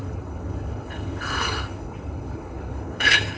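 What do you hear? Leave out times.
Knife blade clicking and scraping against a ceramic plate as cupcakes are cut into pieces.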